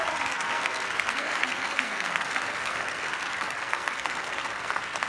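Audience applauding: a dense round of clapping from a large crowd, easing off slightly near the end, with a few voices among it.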